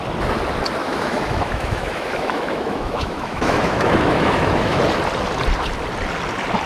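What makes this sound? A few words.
waves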